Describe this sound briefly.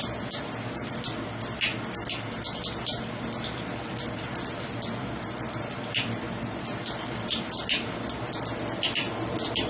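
Water running and dripping in a tiled bathroom.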